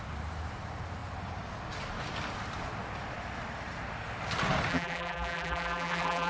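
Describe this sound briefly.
Excavator's diesel engine running steadily as it demolishes a house.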